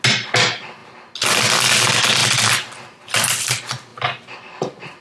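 Tarot cards being handled and shuffled: a few sharp card snaps, then a rapid fluttering run of card clicks lasting over a second, about a second in, and a shorter run a little later.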